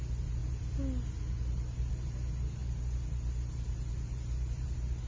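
Steady low rumble of a moving car heard from inside the cabin: engine and road noise. A brief short voice sound comes about a second in.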